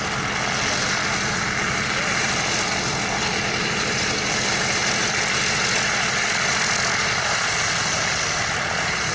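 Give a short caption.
Boeing B-17 Flying Fortress's Wright Cyclone radial engines running steadily at idle, a deep even drone with a constant low throb.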